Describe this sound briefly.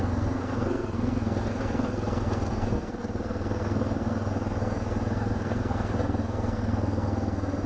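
Suzuki DR650's single-cylinder engine running at a nearly steady, low pace as the bike picks its way over a rough, rocky dirt track, with scattered knocks and clatter from rocks under the tyres and the bike.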